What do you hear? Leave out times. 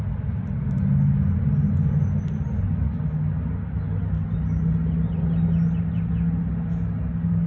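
2004 Toyota Prius rear wheel hub bearing turning with a low, steady rumble and a droning hum. The bearing is rusty, stiff and grinding.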